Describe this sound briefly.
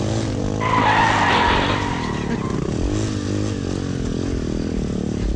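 Onboard sound of a Loncin dirt bike's single-cylinder engine running along a trail, its pitch rising and falling with the throttle.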